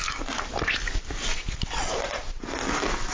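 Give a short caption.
Frozen passion-fruit ice being bitten and chewed close to the microphone: a continuous run of sharp, irregular crunches.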